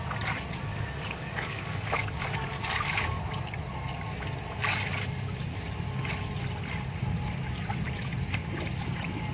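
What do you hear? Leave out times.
Hands sloshing and splashing in shallow muddy water, in short scattered splashes over a low steady rumble.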